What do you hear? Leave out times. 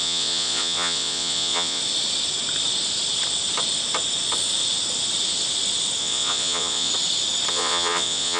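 Steady high-pitched chorus of forest insects, unbroken throughout. Scattered short knocks sound over it.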